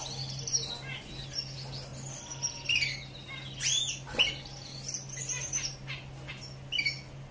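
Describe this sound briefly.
Male Gouldian finch singing.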